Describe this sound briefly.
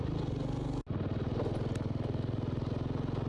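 Small motorcycle engine running steadily under way, heard from on the bike.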